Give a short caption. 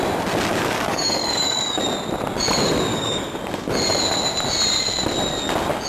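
Fireworks going off: a dense run of sharp bangs and crackling firecrackers.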